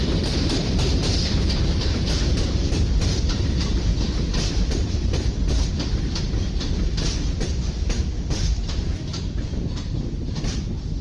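R62 subway train moving along the platform on elevated track: steel wheels clacking over rail joints in a quick, uneven run of sharp clicks over a steady rumble. The sound gradually dies down toward the end as the train slows.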